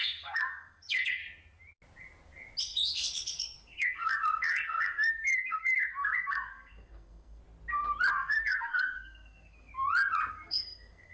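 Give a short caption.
White-rumped shama (murai batu) singing loudly.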